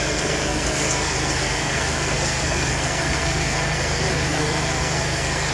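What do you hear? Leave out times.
Steady low hum and hiss of a car idling, heard from inside the cabin.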